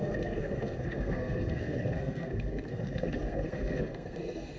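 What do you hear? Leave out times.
A scuba diver's exhaled bubbles gurgling out of the regulator, recorded underwater, in two long gushes.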